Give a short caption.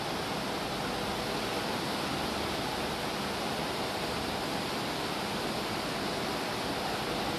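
Wheat roller flour mill plant running: a loud, steady rush of machinery noise from the roller mills and their motors.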